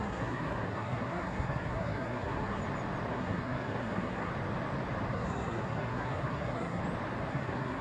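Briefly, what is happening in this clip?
Steady rushing of a stream's flowing water.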